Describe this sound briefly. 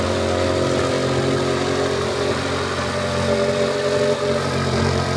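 Corded jigsaw cutting a sheet of wall paneling.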